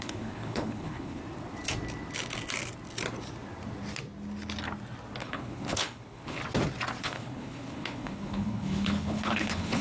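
Clear plastic protective film being handled and peeled off a new laptop LCD panel: irregular crinkling and sharp crackling clicks, thickest about one and a half to three and a half seconds in and again near the end.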